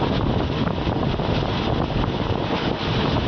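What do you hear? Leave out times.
A moving passenger train heard from an open carriage window: the steady rush of wind mixed with the running noise of the wheels on the track.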